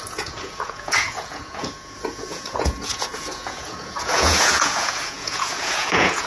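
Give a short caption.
Close-miked mouth sounds of eating by hand from a bowl of okra stew.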